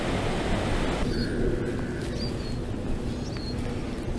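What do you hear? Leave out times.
Small birds chirping.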